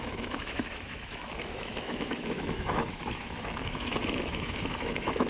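Mountain bike descending a dry, stony trail: tyres running over loose rocks with a constant rattle and many small knocks from the bike.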